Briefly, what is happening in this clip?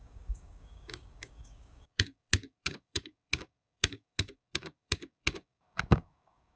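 Push buttons and footswitches being pressed over and over, clicking.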